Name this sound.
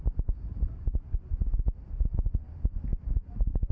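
wind noise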